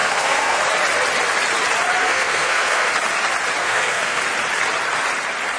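Studio audience applauding, dying away near the end.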